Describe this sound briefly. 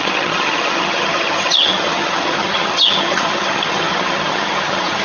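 An insect trills steadily on one high pitch.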